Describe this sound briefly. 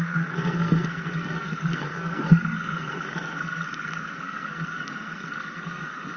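Underwater sound heard through a camera's waterproof housing: a steady high hum over a low drone, with scattered clicks and knocks.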